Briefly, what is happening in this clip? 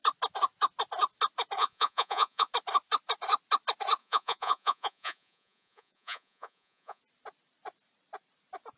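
Partridge (keklik) giving rapid, rhythmic chuckling calls in long bouts.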